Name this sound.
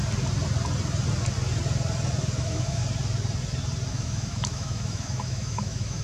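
ambient rumble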